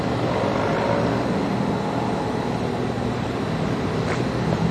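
Steady rumble of road traffic, with an engine hum that grows stronger near the end.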